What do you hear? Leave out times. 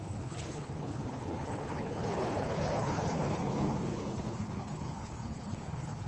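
Passing motor vehicles.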